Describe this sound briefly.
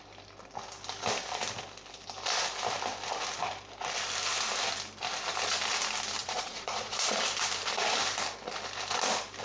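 Plastic bubble wrap crinkling and crackling as it is handled, cut with scissors and pulled open, with many sharp clicks and snaps.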